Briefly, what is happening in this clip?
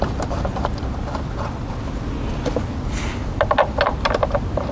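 Sharp plastic clicks and taps as the engine cover of a 2006 Honda Accord 2.4 L i-VTEC is handled and set in place by gloved hands, with its bolts.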